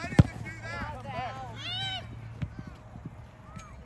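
Soccer ball kicked once with a sharp thud about half a second in, the loudest sound, with a lighter touch on the ball past the middle. High-pitched shouts and calls on the field run throughout.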